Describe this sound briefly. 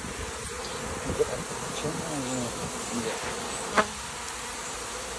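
Honey bee swarm buzzing: a dense, steady hum from thousands of bees clustered on a box.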